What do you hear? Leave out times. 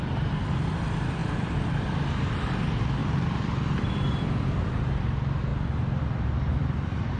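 Road traffic on a wide multi-lane road: a steady wash of cars and motorcycles passing.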